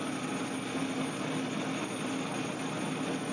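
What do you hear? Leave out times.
Atlas-built Craftsman metal lathe running steadily under a turning cut, its motor and gearing giving an even mechanical hum while the tool travels along a bar held between centres.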